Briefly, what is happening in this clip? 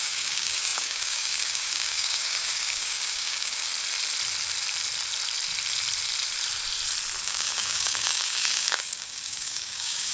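Block of beef searing in an oiled cast-iron skillet over campfire embers, sizzling steadily.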